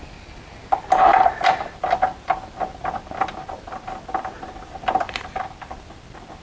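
Hand ratchet clicking in short irregular runs as engine mount bolts are tightened, about two or three clicks a second, over a faint steady hum.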